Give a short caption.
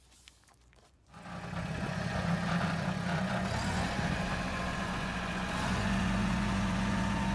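Compact tractor engine running steadily as the tractor is driven across gravel.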